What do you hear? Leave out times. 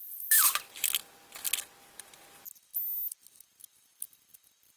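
Intermittent scraping, tapping and clicking of hands at a workbench: a hobby knife cutting a small piece of thin wood and parts handled against a foam airframe, over a faint steady hum.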